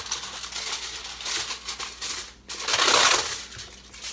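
Reynolds Wrap aluminium foil crinkling as a length is pulled off the roll in its box, then a louder rip about three seconds in as the sheet is torn off.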